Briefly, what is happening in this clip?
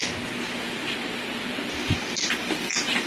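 Leopard gecko catching a cricket and chewing it.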